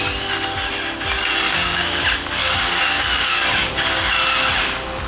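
Electric stainless-steel pepper mill grinding peppercorns over the pan, its small motor running in three runs of about a second each with short breaks between.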